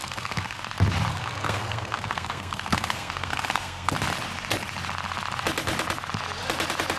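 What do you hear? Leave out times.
Blank machine-gun fire in rattling runs of rapid shots.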